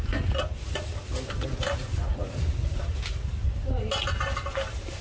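Scattered clinks and scrapes of a stainless steel pot lid against a pot, with one louder ringing clink about four seconds in, over a low steady rumble.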